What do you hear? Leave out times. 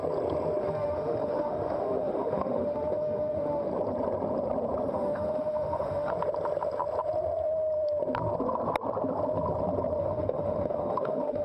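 Underwater recording: a steady droning hum with a slightly wavering pitch over a dense rushing water noise.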